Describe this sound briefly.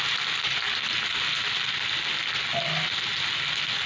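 Parboiled cauliflower florets sizzling and crackling in hot mustard oil in a kadhai on high flame.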